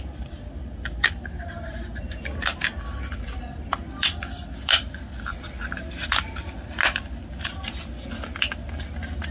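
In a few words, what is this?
clicks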